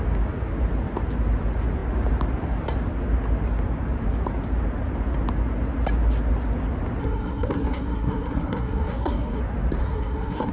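Tennis rally on a hard court: three loud racket-on-ball strikes roughly three seconds apart, with fainter ball bounces and distant return hits between them, over a steady low rumble.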